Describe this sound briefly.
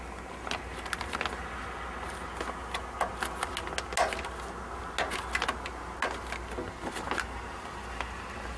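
Wiggle wire clicking against an aluminium lock channel as it is pressed in, with greenhouse poly film crinkling: scattered sharp clicks.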